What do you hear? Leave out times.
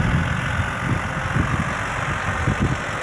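Kubota tractor's diesel engine running under load as it pushes soil with its front dozer blade.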